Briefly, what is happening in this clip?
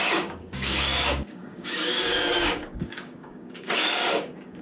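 Cordless drill run in five short bursts, its bit working into a wooden panel.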